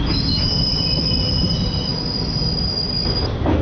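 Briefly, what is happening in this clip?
Boat Mail Express passenger coach running on the rails, heard from inside the coach.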